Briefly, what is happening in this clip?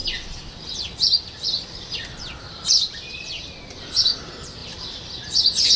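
Small birds chirping: many short, sharp high calls throughout.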